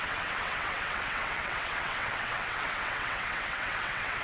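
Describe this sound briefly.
Studio audience applauding steadily, a dense even clatter of many hands, heard through the narrow sound of an old television recording.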